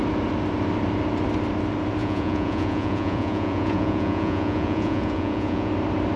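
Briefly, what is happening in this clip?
Steady road and engine noise inside a motorhome's cab cruising at highway speed, an even drone with a constant hum running through it.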